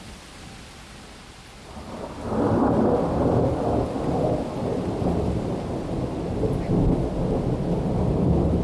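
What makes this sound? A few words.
thunderstorm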